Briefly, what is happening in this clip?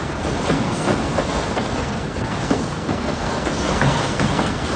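Empty autorack freight cars rolling past at close range: a steady rumble of wheels on rail with irregular clicking and clattering over the rail joints.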